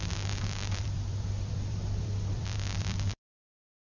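Steady hiss with a low electrical hum underneath: the background noise of the recording after the voice stops. It cuts off suddenly to dead silence a little past three seconds in.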